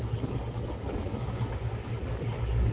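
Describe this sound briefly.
Heavy diesel engine of earthmoving machinery, a bulldozer or dump truck working soil, running steadily under load.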